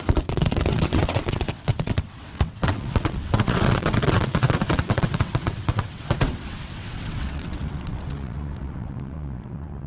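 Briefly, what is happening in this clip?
Professional aerial fireworks finale.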